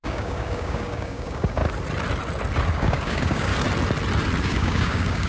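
Wind buffeting the microphone on a moving motorcycle, a heavy low rumble over engine and road noise with scattered sharp knocks. It starts abruptly after a moment of dead silence.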